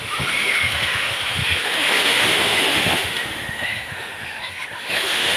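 Sea water splashing and lapping around a wooden outrigger boat in shallow water, with a few low knocks and faint voices in the background.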